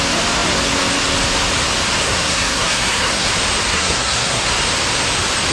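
Steady, even rushing of falling water from a waterfall, with no change in level.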